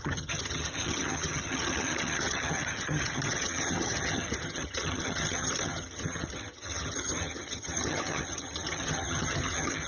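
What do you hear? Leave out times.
Hands rummaging through plastic bubble wrap and foam packing peanuts in a cardboard parcel: continuous crinkling and rustling, with a few short breaks.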